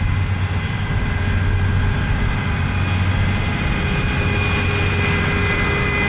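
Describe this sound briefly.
Claas Lexion 8900 combine harvester running steadily while harvesting, a deep engine hum under a high, steady machinery whine.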